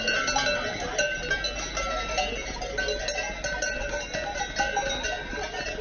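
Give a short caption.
Several large cowbells on the collars of cows walking past, clanking and ringing unevenly and overlapping without a break.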